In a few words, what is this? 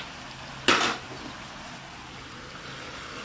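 spatula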